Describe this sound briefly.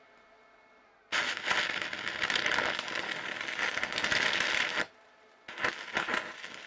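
Stick (arc) welding.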